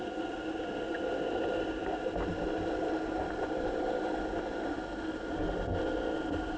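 Muffled underwater ambience picked up through a camera housing: a steady drone of several held tones over a low hiss, with a few low thumps, the strongest about five and a half seconds in.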